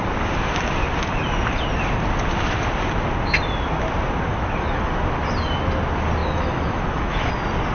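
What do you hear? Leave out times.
Outdoor ambience of steady background hiss with small songbirds chirping again and again in short, high, downward-sweeping notes, and a couple of sharp clicks.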